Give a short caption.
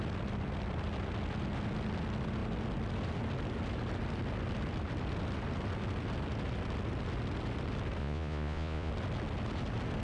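Onboard sound of a Crossle 32F Formula Ford racing car at speed: its 1600 cc Ford Kent four-cylinder engine pulling hard under loud wind noise on the microphone.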